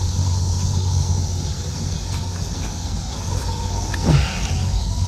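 1964 Chevrolet Impala's engine idling steadily in neutral, a quiet, even purr through a stock exhaust. About four seconds in there is a brief creak and thump as the trunk lid is opened.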